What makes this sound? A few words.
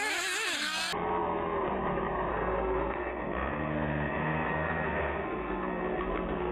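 nitro RC engine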